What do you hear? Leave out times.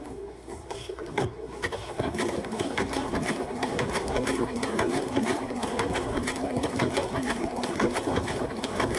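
Domestic sewing machine sewing a decorative back-and-forth stitch along a quilt binding's edge: a steady motor hum with rapid needle strokes.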